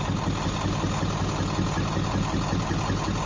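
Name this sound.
diesel engine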